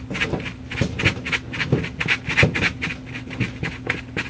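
A spoon stirring and scraping a stiff flour-and-water play-dough mixture around a bowl, in quick repeated strokes about four a second, over a faint steady hum.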